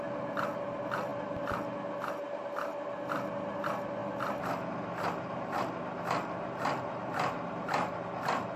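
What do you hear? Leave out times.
Bridgeport-type milling machine running a disc cutter through spline recesses in a motorbike shaft.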